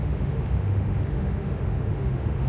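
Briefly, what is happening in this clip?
Steady low rumble of downtown street ambience and distant traffic, with no single event standing out.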